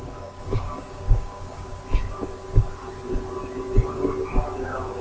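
Soft low thumps repeating unevenly, about one every half second to second, over a faint steady hum.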